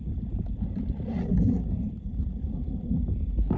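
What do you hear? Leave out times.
Muffled underwater rumble and sloshing picked up by a camera held under water while beavers swim right around it.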